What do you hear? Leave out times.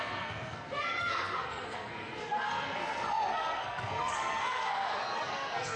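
Live basketball play on a hardwood court in a large, echoing gym: the ball bouncing, sneakers squeaking in short gliding chirps, with voices calling on the court.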